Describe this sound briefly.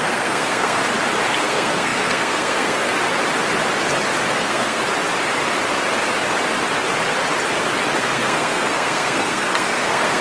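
Small creek flowing over a shallow riffle between logs: a steady, even rush of water.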